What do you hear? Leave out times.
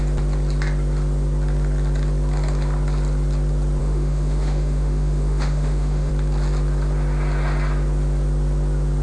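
Steady electrical mains hum at 50 Hz.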